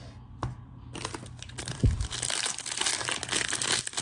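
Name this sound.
card pack wrapper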